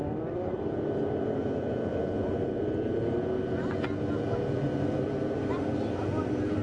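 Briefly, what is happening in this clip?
A pack of dwarf race cars' motorcycle engines running together as the cars circle the dirt oval in formation, the pitches of the many engines rising and falling against one another.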